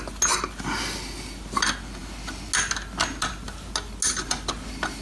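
Irregular metallic clicks and clinks of a steel oil filter canister and a spanner being handled as the canister is fitted up to its filter head and the centre bolt is turned in by hand. The sharpest click comes about four seconds in.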